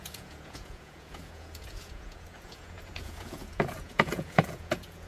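A few sharp clicks and taps, chopsticks knocking against a plastic tub while scooping out a filling, bunched together about four seconds in, over a steady low hum.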